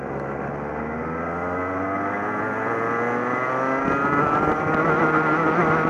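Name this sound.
kart engine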